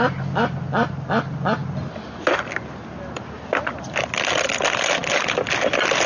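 Plastic bait packaging crinkling and rustling as hands rummage in a plastic tackle box, filling the second half, with a couple of sharp clacks. Before that, a run of short rising chirps repeats about three times a second over a low steady hum.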